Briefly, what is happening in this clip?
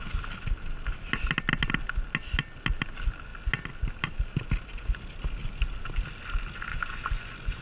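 2020 Polygon Siskiu D7 full-suspension mountain bike riding fast down a rocky dirt trail: tyres rumbling over dirt and stones, with frequent sharp clicks and rattles from the bike as it hits bumps, over a steady buzzing whir.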